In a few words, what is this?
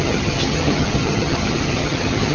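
wind and rain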